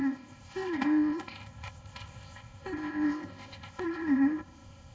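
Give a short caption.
Incoming video-call ringtone on a computer, ringing in three double rings: two short warbling rings, a pause, and again.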